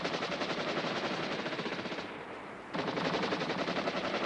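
Automatic gunfire in rapid bursts, about ten shots a second: one burst breaks off a little after two seconds in, and another starts about a second later.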